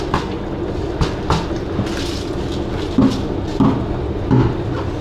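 Rice tipped from a plastic bowl into a pilaf kazan, then three sharp knocks against the kazan, about two-thirds of a second apart, as the pot is covered with the upturned bowl.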